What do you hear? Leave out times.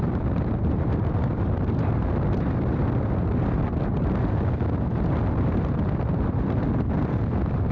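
Steady rumble of a moving express train's passenger coach running on the track, heard with strong wind buffeting the microphone held out of the coach.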